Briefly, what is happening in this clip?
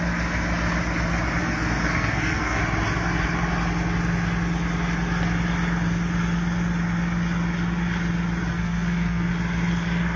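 Massey Ferguson 4880's Cummins VT903 V8 diesel running steadily under load, pulling a chisel-type tillage implement through corn stalks.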